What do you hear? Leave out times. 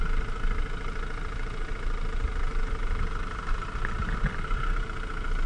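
Small outboard motor running steadily at low speed, pushing a small boat.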